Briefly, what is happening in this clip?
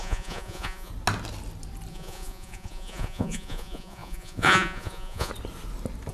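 People chewing and crunching food at a meal of stir-fried water spinach, fried fish and rice, with many small clicks throughout.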